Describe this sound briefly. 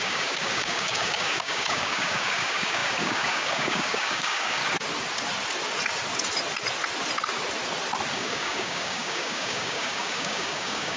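A steady rushing hiss throughout, with scattered sharp taps and knocks from food preparation: a knife chopping on a wooden board and a pestle striking a stone mortar.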